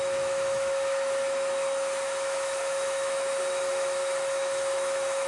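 Electric paint sprayer running steadily as a spray gun applies polyurethane finish: a constant rush of air under one steady whine.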